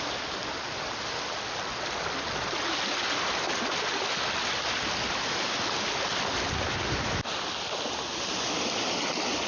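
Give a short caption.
Small sea waves breaking and washing up a sandy shore.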